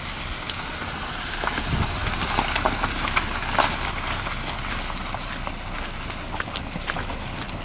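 A Honda CR-V driving slowly past on a loose gravel track, its tyres crunching and popping over stones, loudest about three to four seconds in, with wind on the microphone.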